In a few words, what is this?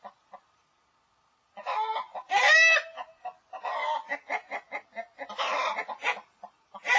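chicken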